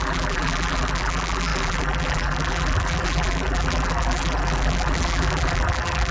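Steady background noise with a few faint clicks, and a faint steady hum that comes in about halfway and grows slightly toward the end: the approaching train, hauled by a CC 72000-class diesel locomotive, beginning to be heard.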